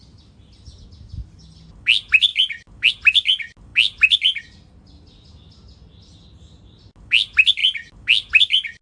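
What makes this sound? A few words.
bulbul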